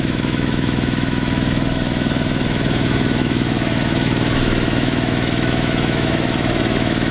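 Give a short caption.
Kubota two-wheel walking tractor's single-cylinder diesel engine running steadily under load, pulling a trailer of rice sacks through mud.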